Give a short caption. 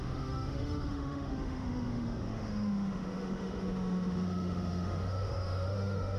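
Rotax Max Evo 125 cc two-stroke single-cylinder kart engine heard onboard at racing speed. It revs up along the straights and drops in pitch under braking into the corners, several times over.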